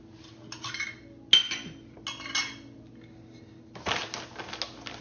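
Kitchen utensils clinking and bag rustling while flaxseed meal is measured out with a measuring cup. There is one sharp clink with a short ring about one and a half seconds in, and a longer stretch of rustling and scooping near the end.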